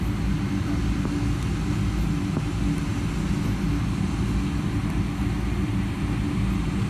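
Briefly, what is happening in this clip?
Boeing 777-300's jet engines at taxi power, heard inside the passenger cabin: a steady low rumble with a constant hum.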